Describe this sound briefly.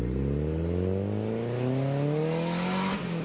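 Proton Wira's turbocharged four-cylinder pulling away and accelerating hard through three upshifts, its pitch climbing in each gear. There is a short high hiss from the turbo wastegate at each gear change. The exhaust note is kept subdued by an S-Flow muffler.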